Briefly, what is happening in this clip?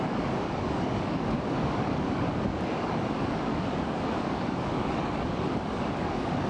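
Ocean surf breaking on the beach, a steady rush of noise, mixed with wind blowing on the microphone.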